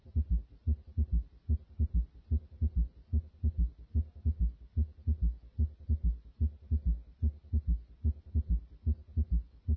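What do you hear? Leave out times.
Recorded heart sounds heard through a stethoscope: low, dull thumps repeating steadily.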